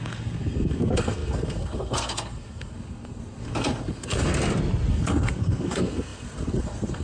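Steel compartment door of a truck's utility service body being unlatched and swung open, with a series of metal clicks and clunks from the latch and door, the loudest about four to five and a half seconds in.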